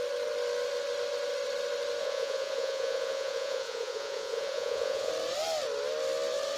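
Brushless motors and propellers of a GEPRC Rocket Plus FPV quadcopter whining in flight, heard from its onboard camera, over a steady rushing hiss. The pitch drops about halfway through and briefly jumps up and back down near the end as the throttle changes.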